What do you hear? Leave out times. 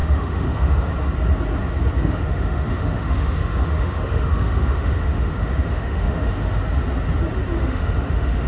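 Running noise inside an unpowered trailer car of a JR West 223 series 2000-subseries electric train: a steady rolling rumble of wheels on rails with a thin, steady high whine.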